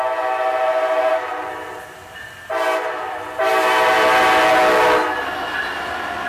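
Brightline passenger train's horn sounding for a grade crossing: a long blast, a short one and a loud long one, the last the loudest. Then the rushing noise of the locomotive passing close by.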